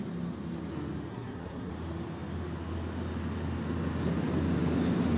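A heavy machine's engine running with a steady low hum, growing louder toward the end.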